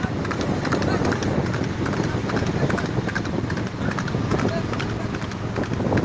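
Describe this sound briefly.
Ponies galloping on an asphalt road: a rapid, continuous clatter of hoofbeats from several animals, with voices over it.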